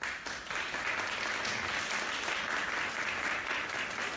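Audience applauding: many hands clapping together, starting suddenly just after the beginning and staying loud throughout.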